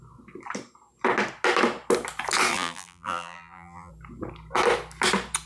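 A person drinking from a thin plastic water bottle: a run of gulps and crinkles of the plastic, in two groups, about one and a half seconds in and again about four and a half seconds in.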